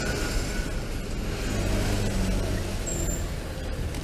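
Road traffic: the steady low hum of nearby car and truck engines running in slow, congested traffic, with the hum of one engine swelling in the middle. The electric scooter itself makes almost no sound.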